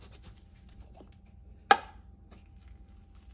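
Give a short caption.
Kitchen handling sounds.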